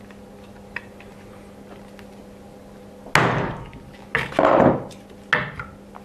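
Hammer blows driving a screwdriver onto a small metal RC differential gear set on a wooden block, a strength test to see whether the metal dents. There are four sharp metallic strikes between about three and five and a half seconds in, the middle two in quick succession, each ringing briefly.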